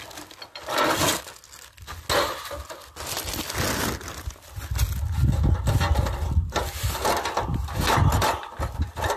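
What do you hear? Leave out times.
Plastic wrapping crinkling and rustling, with scattered knocks and clicks, as a new portable charcoal grill and its bagged parts are unpacked. A low rumble of wind on the microphone comes and goes underneath.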